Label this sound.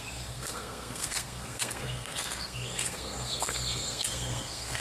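footsteps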